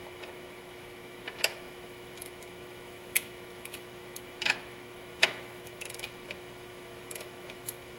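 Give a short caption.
Hand tools clicking on metal, a dozen or so sharp, irregularly spaced clicks and taps from a socket wrench and a torque wrench tightening a fastener to 106 lb-in in an engine bay, with a faint steady hum beneath.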